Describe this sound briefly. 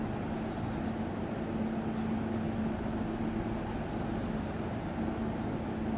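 Commuter electric train standing stopped with its onboard equipment running: a steady hum holding one constant low tone over a bed of noise. Faint high chirps come and go.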